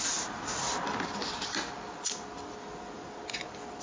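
Small plastic miniature parts handled between the fingers: a faint rubbing in the first second or so, then two sharp clicks about half a second apart.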